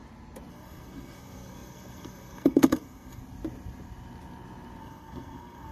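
Lifeclinic blood pressure kiosk's air pump running with a steady hum as it inflates the arm cuff during the test. A quick burst of four loud knocks comes about three seconds in.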